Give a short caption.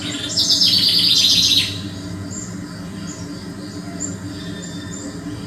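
Birdsong: scattered short high chirps.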